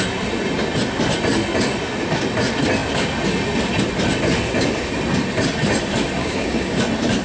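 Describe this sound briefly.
LHB passenger coaches of an express train running past, their wheels clattering rhythmically over the rail joints.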